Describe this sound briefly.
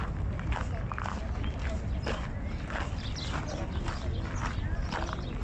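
Footsteps: irregular sharp clicks under a steady outdoor hum, with people's voices in the background.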